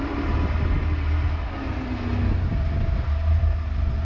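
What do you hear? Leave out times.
Heavy vehicle's engine running.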